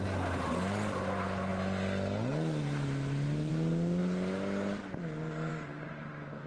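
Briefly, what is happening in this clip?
Rally cars driven flat out one after another, their engines climbing in pitch through each gear with short drops at the upshifts.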